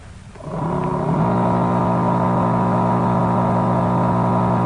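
Electric water pump motor switching on under a second in, its hum rising briefly as it spins up and then running at a steady pitch while it feeds water through the hose.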